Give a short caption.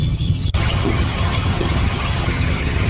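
Rain falling, heard as a string of short segments that change abruptly. A low rumble comes first.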